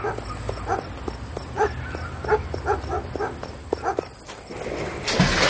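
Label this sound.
dog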